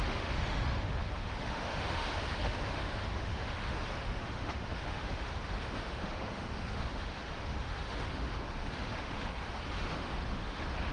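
Wind buffeting the microphone with a heavy low rumble over a steady rushing hiss; the hiss eases off near the end.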